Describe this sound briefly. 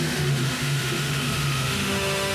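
Supercharged LY6 6.0 L V8 with an LSA roots blower, in a Chevy Colorado on a chassis dyno, running on 87-octane fuel. It holds a steady speed.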